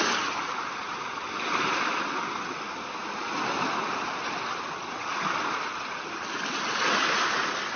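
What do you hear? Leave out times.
Sea surf washing onto the shore.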